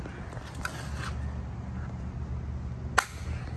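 A few sharp clicks or knocks, the loudest about three seconds in, over a steady low hum.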